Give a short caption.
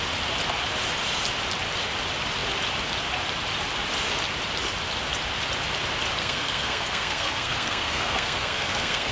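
Steady rain falling, a continuous even hiss. A few brief clicks stand out over it.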